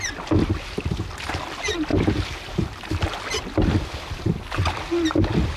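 Wood creaking with short squeaky glides and dull hollow knocks, the loudest hits coming about every second and a half over a faint hiss.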